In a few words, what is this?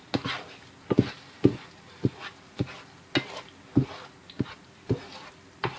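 spatula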